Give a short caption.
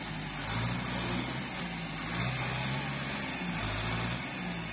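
Kubota tractor's diesel engine working hard through deep mud, its pitch rising and falling again and again with the load, over a continuous wash of churning mud and water.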